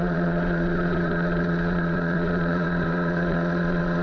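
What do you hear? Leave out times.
Motorcycle engine running steadily at highway cruising speed.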